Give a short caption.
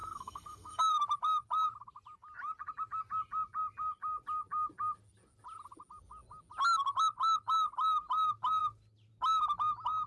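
Zebra dove (perkutut) cooing.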